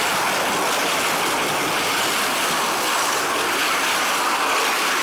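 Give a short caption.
Double-stack container freight train passing close at speed: a steady rushing roar of wheels on rail and moving air.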